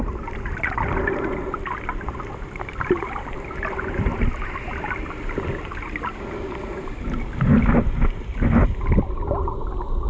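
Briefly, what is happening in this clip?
Muffled underwater noise picked up by a camera held below the surface: water rushing and gurgling against the camera, with frequent irregular knocks and clunks.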